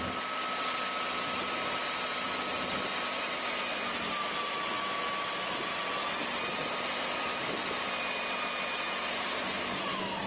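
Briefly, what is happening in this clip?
Six-cylinder International Harvester UDT-466 turbo diesel of a 1979 Galion T-500M motor grader running steadily, with high-pitched whines over the engine noise.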